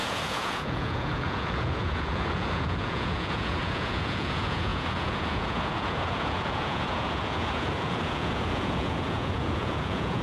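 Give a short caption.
Heavy sea surf breaking against a stone seawall at high tide and washing back over shingle, a continuous loud wash of water with wind buffeting the microphone.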